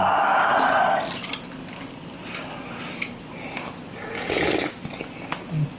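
Loud slurp of pork and rice soup from a wooden spoon, lasting about a second and a half, then a brief second noise about four and a half seconds in.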